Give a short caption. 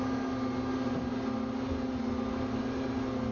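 Gradall G3WD telescoping-boom excavator's engine and hydraulics running steadily under load as it digs and swings a bucket of dirt, with a constant humming tone.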